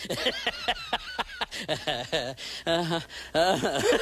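Loud, high-pitched human laughter in rapid repeated bursts, breaking into a quick regular ha-ha-ha near the end.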